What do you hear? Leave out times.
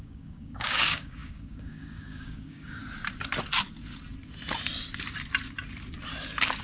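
Steel brick trowel scraping and cutting mortar on brickwork, with occasional sharp taps as bricks are bedded, at irregular intervals over a steady low rumble.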